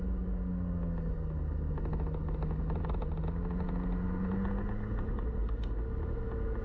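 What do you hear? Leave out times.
A 125cc two-stroke TaG kart engine heard onboard at racing speed, its pitch rising and falling with the throttle through the corners.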